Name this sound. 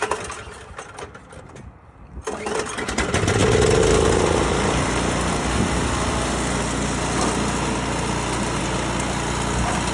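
snowblower engine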